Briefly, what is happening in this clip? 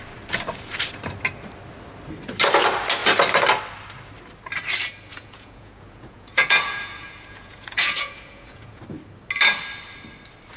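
Crumpled aluminium foil crackling and rustling as it is scraped and handled. After a pause comes a series of separate sharp metallic clinks, some ringing briefly.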